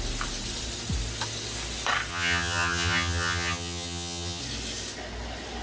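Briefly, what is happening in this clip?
Chicken stew in a stainless steel skillet sizzling over the heat while a metal spoon stirs it, with a few light clicks of the spoon against the pan.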